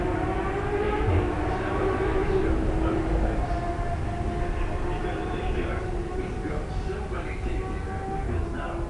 Jacksons Ln, Scarborough, UK - olivers mount road racing 2021 ...
bob smith spring cup ... 600cc group B qualifying ... luhd pm-01 mics to zoom h5 ...